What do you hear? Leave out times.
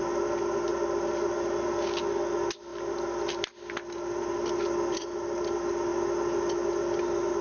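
Air-fed gravity-cup paint spray gun hissing in bursts.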